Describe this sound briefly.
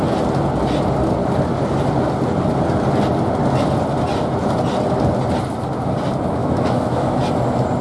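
Steady road and engine noise of a vehicle travelling at speed along a highway, an even rumble without breaks.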